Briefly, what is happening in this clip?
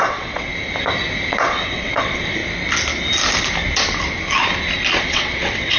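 Cooked crab shells cracked and picked apart by hand, with chewing.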